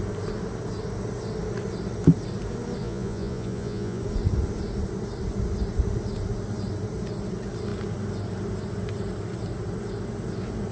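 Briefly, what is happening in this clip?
Honeybees buzzing in a steady hum over an open hive.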